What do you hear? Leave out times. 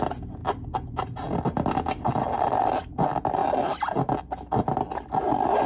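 Fingers rubbing and squeezing filled latex balloons: a rapid, scratchy rubbing of skin on rubber.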